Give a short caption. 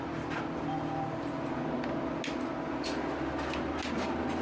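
ATM keypad buttons clicking as keys are pressed one after another at an irregular pace, over a steady machine hum.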